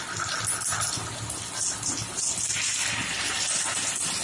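Pieces of rohu fish, rubbed with salt and turmeric, sizzling as they are laid into hot mustard oil in a kadai, with a few sharp pops of spitting oil about a second in.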